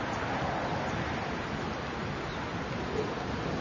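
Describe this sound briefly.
Many spring garden field recordings layered at once into a dense, steady, hiss-like wash of ambient sound.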